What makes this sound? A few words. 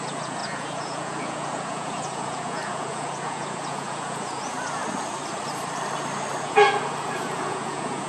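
outdoor ambience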